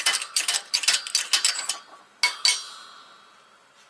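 Quick metallic clicking and clinking of steel parts on a hydraulic shop press as a wheel hub is lined up over the spindle. Then come two sharper clinks, the second leaving a short metallic ring that fades out.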